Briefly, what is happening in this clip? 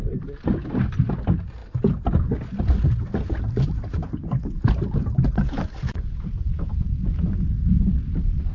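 Water slapping against the hull of a small fishing boat, with wind on the microphone and scattered knocks.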